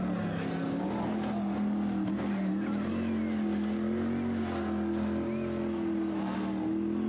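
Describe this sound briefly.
UTV engine working hard on a steep hill climb, its revs rising and falling rapidly over and over as the throttle is worked and the tyres scrabble for grip.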